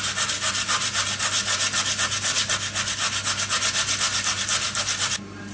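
Potato being grated on a four-sided metal box grater: quick, even rasping strokes that stop abruptly about five seconds in.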